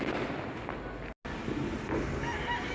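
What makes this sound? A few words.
fireworks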